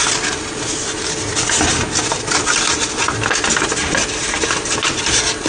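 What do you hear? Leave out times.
A sheet of paper being folded by hand: irregular rustling, crinkling and short crisp clicks as the paper is handled and creased.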